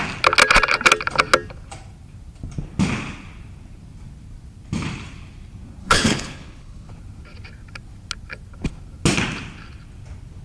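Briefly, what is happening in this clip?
.22 LR rimfire rifle shots from the firing line: sharp cracks with a short ring after each.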